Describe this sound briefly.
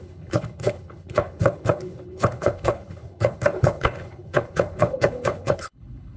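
Kitchen knife chopping green onion against a cutting board: a few scattered knocks.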